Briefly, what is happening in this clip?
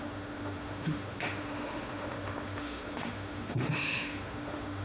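Pot of lamb simmering in water, bubbling steadily, with a few sharp clinks and knocks of a metal spoon against the pot.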